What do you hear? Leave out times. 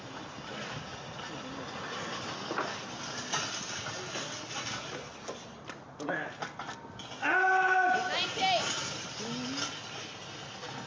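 Shouts of encouragement for a man pushing a heavy sled.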